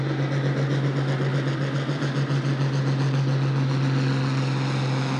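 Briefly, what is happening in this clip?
Farm-stock diesel tractor's engine held at full throttle under heavy load while pulling a weight-transfer sled, a steady deep drone.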